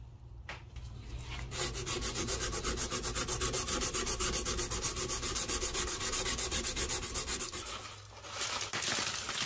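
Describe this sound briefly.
Sandpaper rubbing back and forth by hand on the steel head of a hatchet multitool, finish-sanding the metal.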